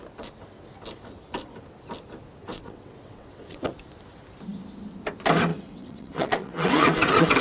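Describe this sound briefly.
Ratchet clicking as a socket tightens a nut.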